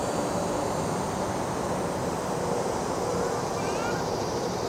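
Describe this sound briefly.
Steady outdoor background rumble with a faint, slowly wavering engine drone, such as distant traffic.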